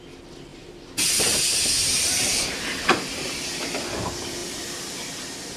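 Compressed air hissing out of a 115 series electric train's pneumatic system: a sudden loud blast that lasts about a second and a half, then drops to a weaker hiss that slowly fades. A faint click comes just before the blast and a sharp click partway through the fading hiss.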